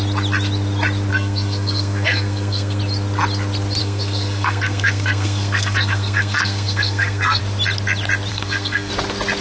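Mallards and their ducklings calling: many short, high calls scattered throughout, over a steady low hum.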